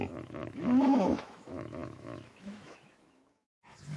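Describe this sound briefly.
Rhinoceros calling: a run of low, pitched calls.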